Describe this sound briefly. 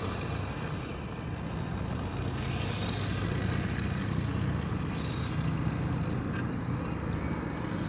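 Electric RC drift car sliding around cones on asphalt.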